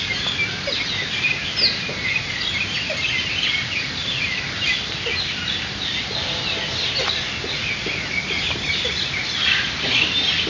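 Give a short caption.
A dense, continuous chorus of many small birds chirping and twittering, with a few brief sharp clicks.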